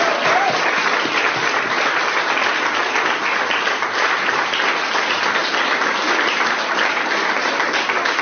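Audience applauding steadily, dense clapping that holds at an even level throughout, with a brief voice calling out near the start.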